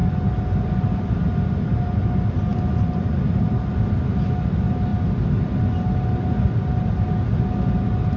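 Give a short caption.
Jet airliner cabin noise from a seat by the wing on the landing approach: a steady low rumble of the turbofan engines and airflow.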